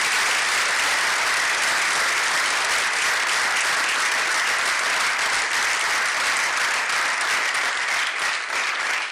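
Audience applauding, a loud, dense sound of many hands clapping that thins into scattered separate claps near the end.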